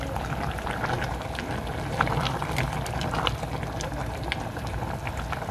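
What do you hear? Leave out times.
Beef and seaweed soup boiling in a stainless steel pot with steady bubbling, stirred with a slotted spatula that gives scattered light clicks against the pot.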